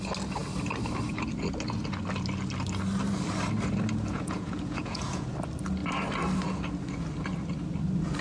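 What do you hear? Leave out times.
Close-up eating sounds: biting into and chewing a slice of BBQ chicken pizza, with a few short crunches and mouth clicks, over a steady low hum.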